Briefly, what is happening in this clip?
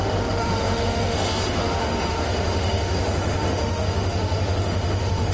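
Diesel locomotive pulling a passenger train out of a station at low speed.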